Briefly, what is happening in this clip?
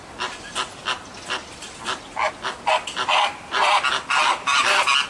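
American flamingos calling.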